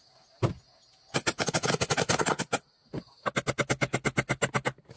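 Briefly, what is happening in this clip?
Hammer driving nails into wooden pole framing.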